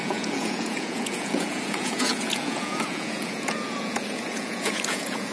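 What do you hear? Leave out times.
Steady wash of choppy water and wind around a small wooden boat, with a few light knocks and clicks.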